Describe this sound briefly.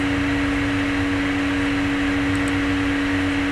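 Steady electrical hum and hiss of a recording made in front of a computer, with a constant low tone throughout.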